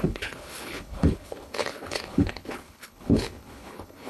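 A toddler's brief grunts, about five short sounds spread over a few seconds, with the rustle of clothing rubbing on the sofa as he squirms into the gap beside it.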